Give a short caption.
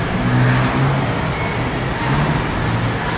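Steady city road traffic: engines and tyres running without a break.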